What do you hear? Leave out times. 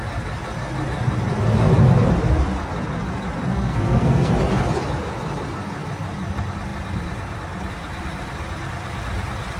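Heavy truck's diesel engine running steadily at idle, with a few brief swells in level, while jumper cables are connected to the other truck's dead battery.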